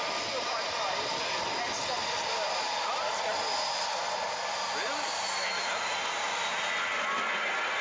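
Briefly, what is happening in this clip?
Airbus A320-family airliners' jet engines on the runway. First a moderate, uneven engine noise as one jet rolls along.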